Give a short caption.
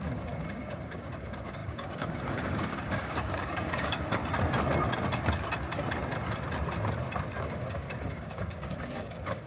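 Small narrow-gauge steam locomotive 'Russell' running past, working steam with chuffing and mechanical rattle.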